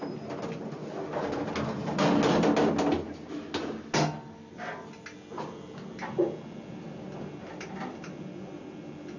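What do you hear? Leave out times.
Inside a moving Otis traction elevator car.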